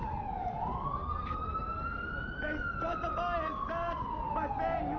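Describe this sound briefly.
Emergency vehicle siren wailing.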